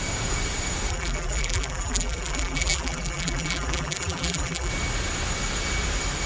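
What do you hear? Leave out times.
Steady machinery noise in a bulk carrier's engine spaces: a constant low rumble with a faint, thin high whine over it.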